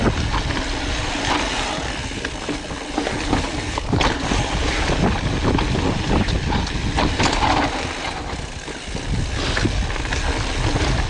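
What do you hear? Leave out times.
Wind rushing over the microphone of a camera riding along on a mountain bike on a dirt singletrack, a heavy steady rumble with scattered knocks and rattles from the bike over rough ground.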